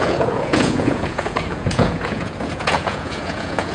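Skateboards cracking and slapping on concrete: a string of sharp cracks from boards popping and landing, irregular and about every half second.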